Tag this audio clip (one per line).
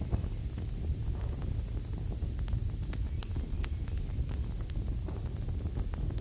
Medieval
flame
Torch
fantasy